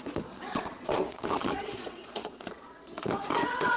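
Handling noise of a phone camera being set in place inside a fridge: a series of sharp knocks and clatters, the loudest about a second in, with a cluster of faster clicks shortly after and more near the end.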